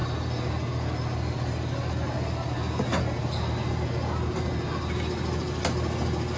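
Vehicle engine running with a steady low hum, as from a lit parade float driving past. Two sharp clicks come through, about two and a half and five and a half seconds in.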